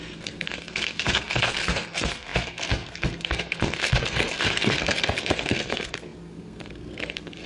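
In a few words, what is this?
plastic bag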